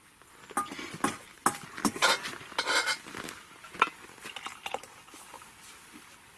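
Camp dishes and tea things clinking and knocking: a string of sharp clicks and clatter, busiest about one and a half to two and a half seconds in, then thinning out.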